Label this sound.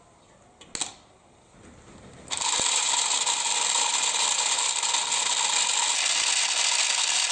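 marble run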